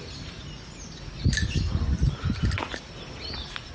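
Outdoor background with birds chirping, broken about one and a half seconds in by a cluster of low thumps lasting just over a second.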